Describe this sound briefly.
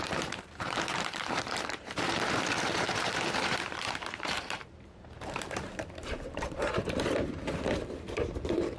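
Hands opening a paperboard snack box and pulling out foil-lined chip bags.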